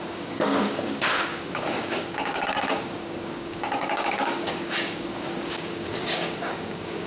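Light metallic clicks and knocks from the rocker arms and rocker nuts of a Holden 304 V8 cylinder head being handled while the hydraulic lifter preload is set, with two short runs of rapid ticking about two and three and a half seconds in.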